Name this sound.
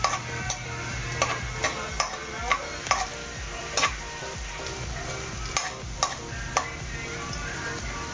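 frying pan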